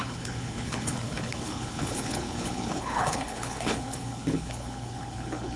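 A few scattered footsteps and handling knocks on a concrete floor over a steady low electrical hum.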